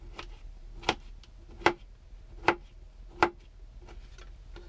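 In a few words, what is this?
knife chopping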